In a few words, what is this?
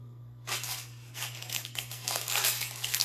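plastic pouch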